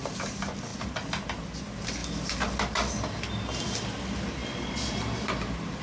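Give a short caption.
Small plastic toy pieces clicking and knocking as they are handled and set down on a table, over a steady low hum.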